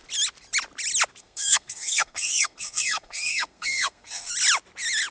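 An animal calling: a rapid series of about a dozen high, squeaky notes, each sweeping steeply downward in pitch, about two a second.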